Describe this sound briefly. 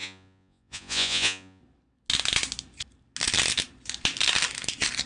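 Thin shell of dried clay being squeezed and crushed between the fingers: bursts of dense, dry crackling, one cluster after another with short pauses between.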